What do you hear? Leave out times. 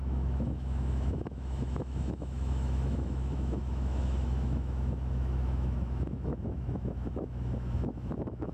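Wind buffeting the microphone in an open-top 1962 Chevy II convertible on the move, over the steady low drone of the car's engine and road noise.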